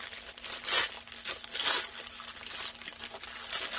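Makeup brush set packaging crinkling and rustling as it is handled, in irregular bursts that are loudest about one and two seconds in.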